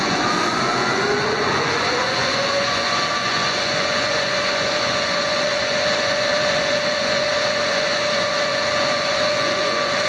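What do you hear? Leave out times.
Car wash dryer blowers running.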